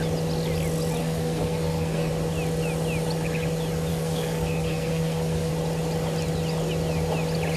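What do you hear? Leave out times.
Birds chirping and calling in many short, quick notes, scattered throughout, over a steady low hum.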